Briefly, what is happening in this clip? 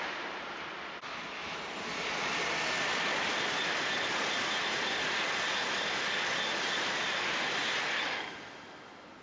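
Eurostar Class 373 high-speed electric train passing at speed.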